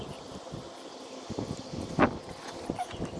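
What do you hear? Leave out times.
Hand ratchet clicking in quick runs as spark plugs are screwed in and tightened, with occasional metal clinks of the socket and extension against the engine. The sound comes in several separate bursts.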